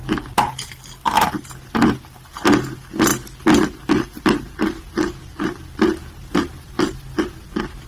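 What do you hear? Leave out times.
Mouth-close crunching of dry Turkestan white clay.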